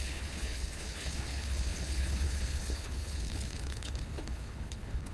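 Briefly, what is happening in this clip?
Pine-twig fire burning in a small TLUD wood-gas stove under a pot of water.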